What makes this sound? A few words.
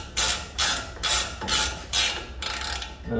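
ratchet wrench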